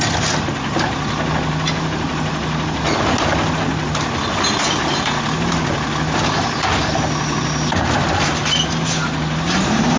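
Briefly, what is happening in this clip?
Garbage truck engine running steadily, with repeated knocks and clanks throughout.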